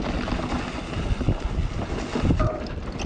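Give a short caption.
Mountain bike riding down a trail: wind rushes over the microphone, with frequent knocks and rattles as the bike runs over bumps.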